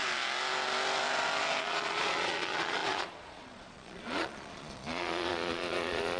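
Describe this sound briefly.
Drag-racing sedans running at full throttle down the strip. The engine pitch climbs and falls back several times as the drivers shift gears. The sound cuts off abruptly a few times between runs.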